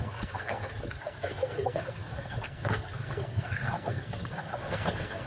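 Sailboat under sail: water splashing and lapping along the hull, with many small knocks and one sharper knock about two and a half seconds in.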